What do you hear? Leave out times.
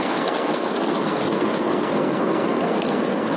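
Automatic car wash heard from inside the car's cabin: water and soap spraying onto the glass and body, with cloth brushes sweeping over the windshield, making a steady, dense wash of noise.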